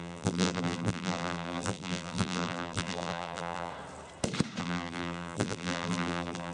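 Small arms firing blanks in a staged battle: single sharp shots cracking at irregular intervals, from a couple of seconds apart to two in quick succession, over a steady background rush.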